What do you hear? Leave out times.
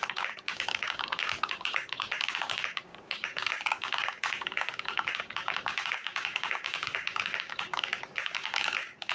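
Fast continuous typing on an EasySMX KW75 mechanical keyboard with lubed Gateron Milky Yellow linear switches, a tape mod and Akko ASA keycaps, with a few short pauses. The keypresses are dense clicks and clacks heard through a webcam microphone.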